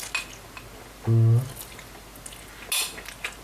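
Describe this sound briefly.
Cutlery and dishes.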